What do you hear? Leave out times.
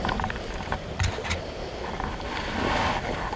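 Handling noise from an angler clambering over shoreline rocks with rod in hand: a few sharp knocks.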